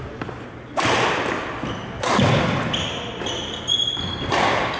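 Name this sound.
badminton play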